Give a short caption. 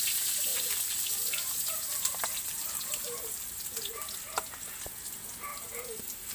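Hot oil sizzling in a wok, with the metal spatula clicking and scraping against the pan.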